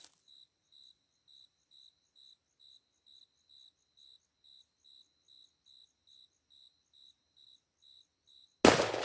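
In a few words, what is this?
gunshot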